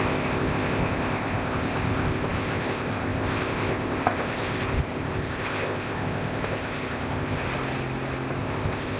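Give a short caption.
A boat motor running with a steady low hum under wind buffeting the microphone and the wash of choppy water.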